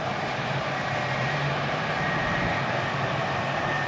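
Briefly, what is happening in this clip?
CAT 657E twin-engine wheel tractor-scrapers passing close with full bowls, their diesel engines running hard under load. A faint high whine sits over the engine sound.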